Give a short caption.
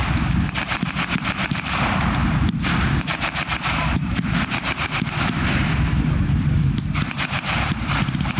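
Repeated bursts of rapid machine-gun fire with blank rounds from the heavy machine gun on an M4 Sherman tank's turret, with short gaps between bursts. Under the shots runs the low rumble of the moving tank's engine and tracks.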